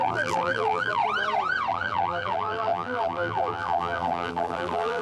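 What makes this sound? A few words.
siren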